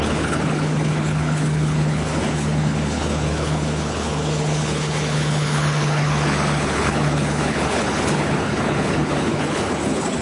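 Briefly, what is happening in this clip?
Diesel-electric locomotive hauling a rake of stainless-steel passenger coaches past, its engine running with a steady low hum over the clatter of the wheels on the rails.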